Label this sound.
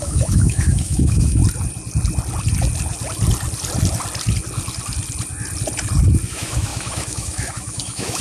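fish splashing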